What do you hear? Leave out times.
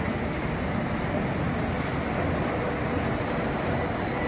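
Spindleless rotary veneer peeling lathe running and peeling a eucalyptus log into veneer: a steady, loud noise of drive motors, rollers and knife on wood.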